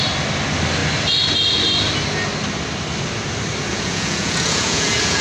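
Road traffic passing with a steady noise, and a brief, louder high-pitched sound about a second in.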